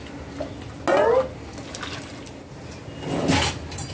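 A metal pot knocking and scraping against the rim of a larger aluminium pot about a second in, with a brief bending ring, as soaked rice is tipped into boiling water; a short splashing rush follows about two seconds later.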